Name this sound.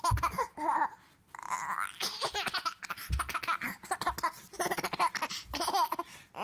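baby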